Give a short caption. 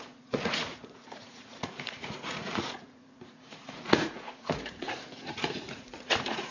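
Packaging being handled and opened: crinkling and rustling with frequent irregular clicks and knocks, over a steady faint hum.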